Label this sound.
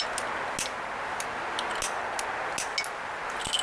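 ashtray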